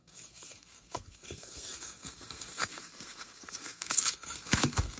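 Plastic wrapping and foam packing sheet crinkling and rustling as hands dig through a cardboard box, with scattered clicks and a few heavier knocks near the end.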